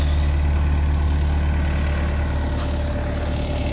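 Case CX60C mini excavator's diesel engine idling with a steady low hum.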